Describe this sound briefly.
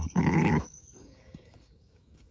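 Zwartbles sheep bleating several times, one call at a time.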